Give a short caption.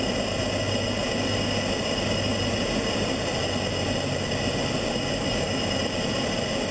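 Transall C-160's two Rolls-Royce Tyne turboprop engines and propellers droning steadily in flight, heard inside the cockpit.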